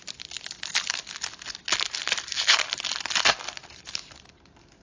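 Shiny foil wrapper of a trading-card pack being torn open and crinkled by hand, a dense crackling that is loudest around the middle and stops about a second before the end.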